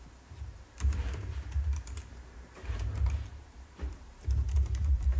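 Typing on a computer keyboard: faint key clicks in a few short bursts of keystrokes.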